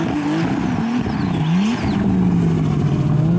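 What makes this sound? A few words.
rally car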